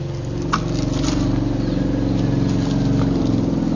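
A steady low hum made of several even tones, with a faint click about three quarters of a second in.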